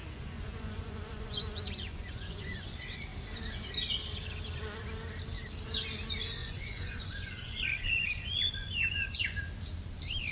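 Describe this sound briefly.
Several small songbirds singing and chirping, with overlapping quick whistles and rapid trills, over a steady low hum.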